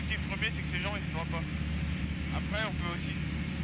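Steady drone of a single-engine light aircraft's engine and propeller heard inside the cockpit, under a man talking.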